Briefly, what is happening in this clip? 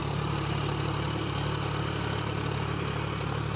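John Deere 5050D tractor's three-cylinder diesel engine running steadily under load while pulling a laser land leveler through dry soil.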